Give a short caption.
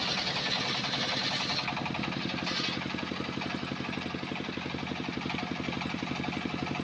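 Homemade circular sawmill's large blade ripping a mahogany beam lengthwise: a loud, steady cutting noise over the machine's running hum.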